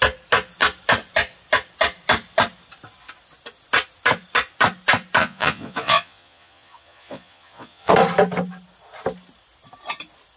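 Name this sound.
bamboo chopping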